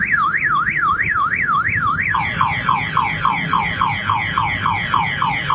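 A man imitating a car alarm with his voice. First comes a shrill up-and-down warble about three times a second; about two seconds in it switches to quick falling whoops, four or five a second, which then cut off abruptly.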